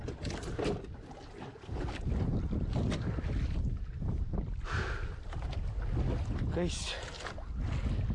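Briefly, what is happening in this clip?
Wind buffeting the microphone on an open boat, with repeated knocks and clatter on the wooden deck as a freshly gaffed yellowfin tuna is brought aboard.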